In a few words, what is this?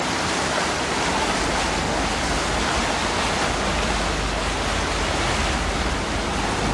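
wind and waves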